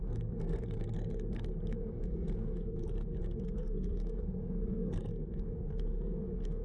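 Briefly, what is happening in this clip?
Road bike ridden at about 38 km/h: steady wind rush over the bike-mounted camera's microphone with tyre and road rumble, and frequent small irregular rattles and clicks from the bike and mount over the asphalt.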